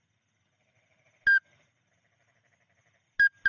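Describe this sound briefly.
Lure-call recording of the bawangan paddy-field bird.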